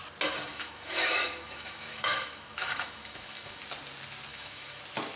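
A slice of bread frying in butter in a non-stick pan, with a faint sizzle. Kitchen tongs click against the pan several times, sharpest about two and a half seconds in, and there is a short scraping swell as the toasted slice is handled.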